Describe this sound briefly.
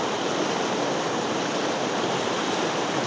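Whitewater rapids rushing steadily over rocks.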